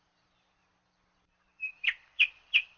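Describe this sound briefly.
A small bird chirps in short bursts of rapid repeated notes, with quiet pauses between phrases.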